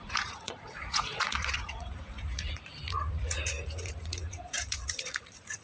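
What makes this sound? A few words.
animal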